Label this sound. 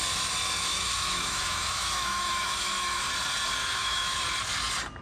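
circular saw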